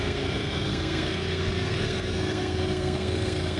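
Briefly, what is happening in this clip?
4x4 pickup truck's engine running hard at steady high revs under load as it drags a weight-transfer pulling sled.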